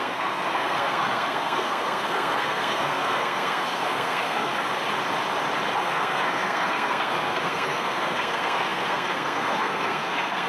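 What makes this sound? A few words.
stones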